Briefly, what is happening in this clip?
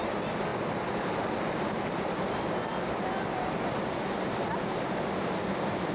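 Steady rush of flowing river water, with faint distant voices calling now and then.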